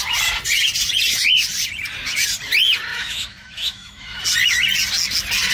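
A flock of budgerigars and cockatiels chattering and chirping in an aviary, with many short chirps that rise and fall in pitch, easing briefly just past the middle.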